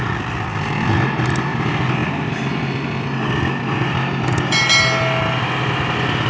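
Tractor diesel engine running steadily under load as the cage-wheeled tractor churns through deep, waterlogged mud. A couple of sharp clicks and a short ringing tone come about four and a half seconds in.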